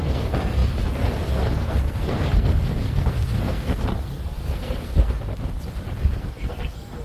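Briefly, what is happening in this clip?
Wind buffeting the microphone on a moving boat out on open water.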